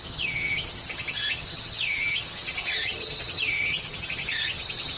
Woody House, 南投縣埔里鎮桃米里 - Bird calls
Bird calls
Binaural recordings
Sony PCM D100+ Soundman OKM II
Nantou County, Taiwan, 26 August 2015, 15:28